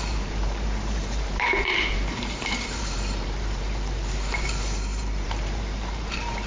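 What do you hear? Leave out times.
Wire whisk stirring cake batter in a glass dish, its wires clicking against the glass.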